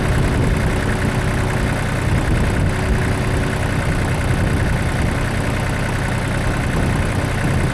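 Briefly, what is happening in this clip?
Lawn mower engine idling steadily.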